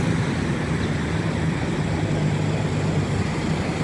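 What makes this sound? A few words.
traffic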